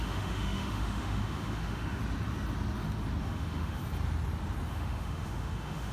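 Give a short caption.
Steady low motor-vehicle engine rumble with road traffic noise.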